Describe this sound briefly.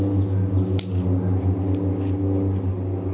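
St Bernard puppy whimpering over a steady low hum.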